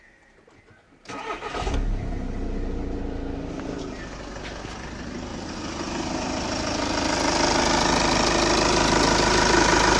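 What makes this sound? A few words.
diesel engine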